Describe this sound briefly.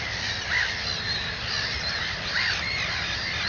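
Black-headed gull colony calling.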